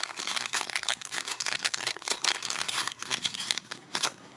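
A small plastic parts bag crinkling and rustling as it is handled and opened by hand, in dense irregular crackles that stop about four seconds in.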